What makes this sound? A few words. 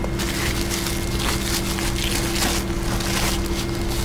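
bubble wrap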